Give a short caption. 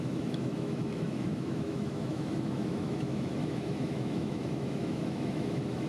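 Steady cabin drone of a Boeing 757 in flight, heard from a seat over the wing.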